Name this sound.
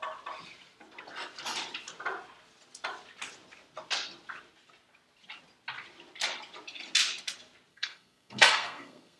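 handling noise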